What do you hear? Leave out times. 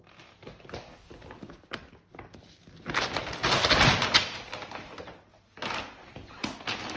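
A plastic shopping bag rustling and crinkling as a cat moves around inside it, with irregular taps and scrapes.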